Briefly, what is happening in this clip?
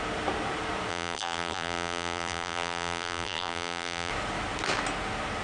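A handful of sharp clicks and snaps from wiring being worked with a small hand tool.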